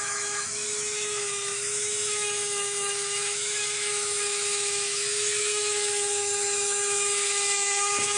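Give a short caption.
Small corded handheld power tool with an abrasive disc running steadily with a high whine and hiss, scuffing the old paint off a semi-truck cab as prep for repainting.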